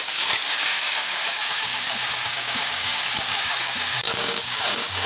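Handheld electric angle grinder grinding into a block of wood, a steady hiss of the disc taking off wood.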